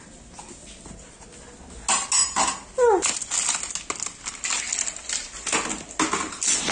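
Small items being handled, with irregular clicks and clinks starting about two seconds in and continuing, and one short falling squeal about three seconds in.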